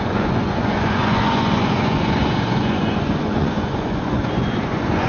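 Motorcycle riding on a highway: the engine running steadily under a constant rush of wind and road noise, with no change in pace.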